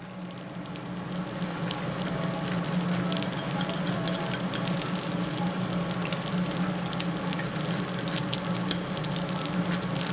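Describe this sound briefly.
Lamb sizzling on a hot cast-iron Hokkaido-style lamb grill.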